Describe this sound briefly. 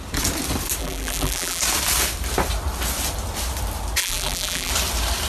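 Scattered crunches, creaks and knocks of people moving through a decaying cabin.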